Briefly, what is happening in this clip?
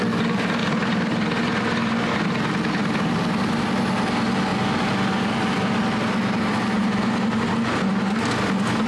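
A tractor-driven 3-point PTO stump grinder running steadily, its 24-inch carbide-toothed wheel grinding into a pine stump and throwing wood chips, with the 50-horsepower tractor's engine working under load.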